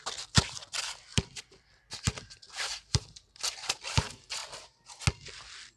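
Basketball bouncing on a concrete court as it is dribbled, about one bounce a second, with sneakers scuffing and shuffling on the concrete between the bounces.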